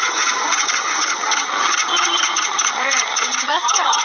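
Busy market crowd: many voices talking over one another, with light clicks and clatter throughout. It starts abruptly out of silence.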